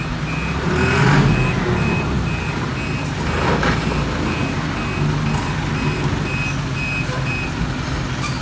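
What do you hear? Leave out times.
Eicher tipper truck reversing.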